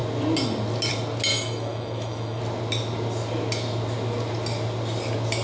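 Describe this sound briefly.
Metal spoon clinking and scraping against a plate while eating, with scattered sharp clinks.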